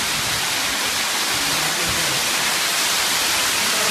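Steady rushing of water from the cave's underground stream.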